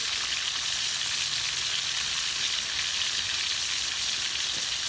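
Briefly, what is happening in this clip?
Chicken leg quarters sizzling in hot oil in a steel wok.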